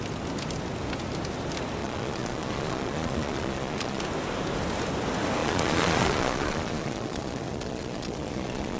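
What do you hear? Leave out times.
Log campfire crackling over the wash of waves breaking on the shore.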